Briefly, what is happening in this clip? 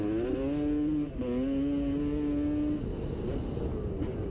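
Pre-1990 Yamaha YZ250 two-stroke motocross bike ridden hard on a dirt track, heard from the rider's point of view. The engine pitch keeps rising and falling with throttle and gear changes, with a few brief drops where the throttle is shut off.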